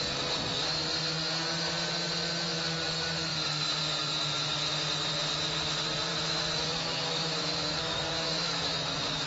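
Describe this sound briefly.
Global Drone X183 quadcopter's motors and propellers running in flight, picked up close by its own onboard camera.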